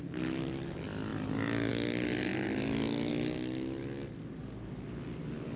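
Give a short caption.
Supermoto race motorcycles at full throttle, the engine pitch climbing hard and dropping again over and over as the bikes accelerate, shift and brake, with more than one bike heard at once.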